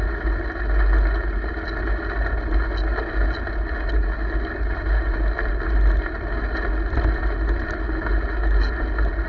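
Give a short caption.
Wind buffeting the microphone of a camera moving along a trail, a heavy low rumble over a steady rolling noise from tyres on the path, with scattered light ticks.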